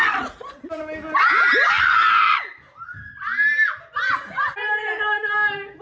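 A young woman screaming: a high scream trailing off at the start, then a second long scream about one and a half seconds in, followed by shorter, quieter high-pitched cries.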